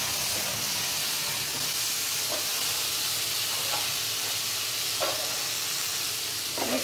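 Butter tadka with cashews and cream frying in a hot wide pan: a steady sizzling hiss.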